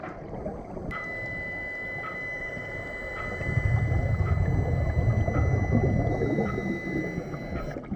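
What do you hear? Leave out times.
Underwater recording of a scuba diver breathing through a regulator.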